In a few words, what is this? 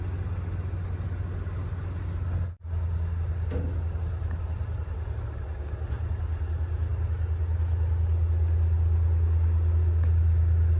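excavator engine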